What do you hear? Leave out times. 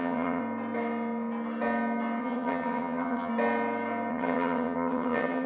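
Peal of six church bells at the Marija Annunzjata church in Birgu, rung continuously in a steady, overlapping rhythm of strokes: the festive 'mota' that marks the close of the feast of St Dominic.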